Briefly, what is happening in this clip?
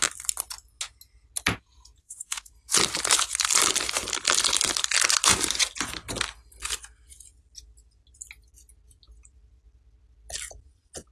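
Scissors snipping the tip of a plastic piping bag.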